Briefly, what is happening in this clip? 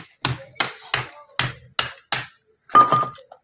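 A small hammer cracking giant African land snail shells against a plastic sheet on concrete.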